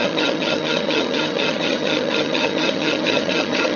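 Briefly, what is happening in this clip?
AMI 9-2500 closed orbital welding head fusion-welding (TIG) a stainless tube: the arc buzzes with a rapid, even pulse over a steady machine hum.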